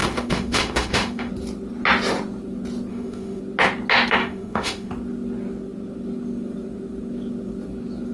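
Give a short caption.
Kitchen knife chopping tomato and onion on a wooden cutting board.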